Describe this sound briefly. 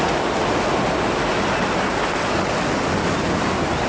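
Sea waves washing against a rocky shore, with wind.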